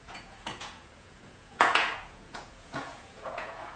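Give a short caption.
Metal microscope ring lights and their mounting rings being picked up, set down on the desk and fitted under a trinocular microscope's objective: a scattered series of short clinks and knocks.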